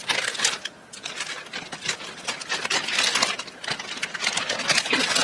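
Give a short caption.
Paper packaging rustling and crinkling as a parcel is unpacked by hand.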